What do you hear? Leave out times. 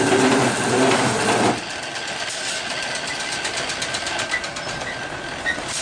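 Rotary veneer peeling lathe running, turning a log against its knife and peeling off a continuous sheet of thin wood veneer: dense, steady machine noise with a low hum that slowly rises in pitch.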